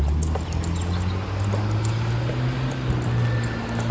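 Low, steady hum of a vehicle engine by the road, with faint footsteps on pavement.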